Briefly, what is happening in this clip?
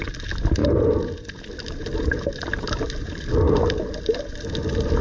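Muffled underwater water noise recorded by a submerged camera: gurgling and rushing water.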